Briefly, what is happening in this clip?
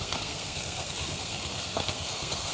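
Wheat grain pouring in a steady stream from the bottom outlet of a metal storage bin onto a cloth: a continuous hiss with a few faint ticks, over a low steady rumble.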